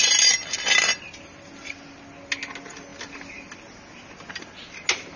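Metal clattering and scraping as a steel extension bar is fitted onto the drive screw of a multi-stage scissor jack: two loud bursts in the first second or so, then a few sharp clinks.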